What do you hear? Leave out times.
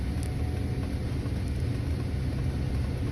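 Inside the cabin of a Boeing 787-9 on its takeoff roll: a loud, steady, deep rumble from the engines at takeoff power and the wheels on the runway, with a few faint clicks.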